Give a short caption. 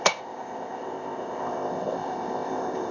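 Hand hammer striking red-hot wrought iron on an anvil: about nine ringing blows at a steady pace.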